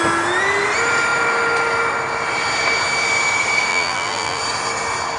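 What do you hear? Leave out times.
Electric ducted fan of an RC hydroplane, an 80mm E-flite fan with a 2050kv brushless motor on a 4S lipo, whining as it drives the boat.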